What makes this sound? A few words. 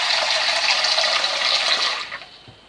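water tap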